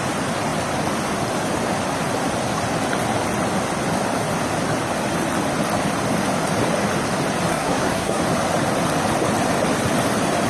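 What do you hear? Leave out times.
Small mountain creek rushing and splashing over mossy rocks, a steady rush of water that grows louder as it comes nearer.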